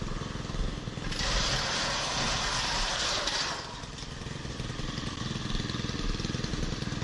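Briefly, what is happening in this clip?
Stihl KM90R kombi engine with its articulating hedge trimmer attachment running steadily at working speed, a small 4-MIX engine.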